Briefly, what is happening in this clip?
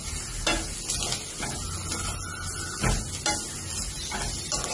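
A spatula stirring grated coconut, sugar and cardamom in hot ghee in a non-stick frying pan.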